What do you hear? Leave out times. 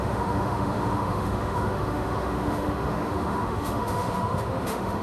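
Freight train of hopper wagons rolling past slowly, a steady rumble of wheels on rail. High wheel squeal runs over it.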